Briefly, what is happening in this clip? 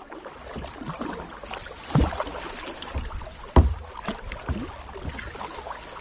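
Kayak paddle strokes in calm water: the blades dipping in and splashing, with dripping in between. A few strokes are louder.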